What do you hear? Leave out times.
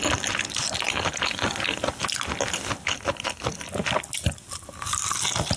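Close-miked chewing of raw seafood sashimi.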